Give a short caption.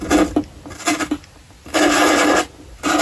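Marker pen drawing on paper.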